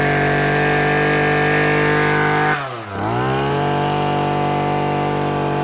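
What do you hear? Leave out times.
Small brush cutter engine running steadily.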